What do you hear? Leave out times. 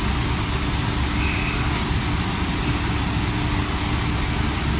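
Steady low engine rumble with a constant hum, as from idling machinery, and a few faint ticks.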